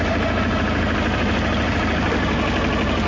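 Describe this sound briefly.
Nibbi MAK17 walking tractor's 14 hp engine running steadily, driving a Belloni MTP 700 flail shredder through meadow grass.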